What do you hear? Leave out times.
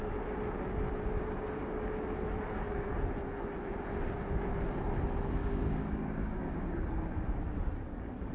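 Steady rush of wind and road noise from a moving e-bike ride.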